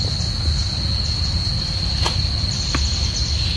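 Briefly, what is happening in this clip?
Steady high-pitched insect drone, one unbroken tone, over a low rumble.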